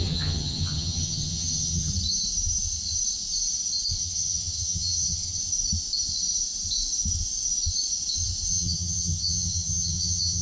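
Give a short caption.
Rainforest insect chorus: a steady high-pitched buzzing with many short repeated chirps on top, over an uneven low rumble.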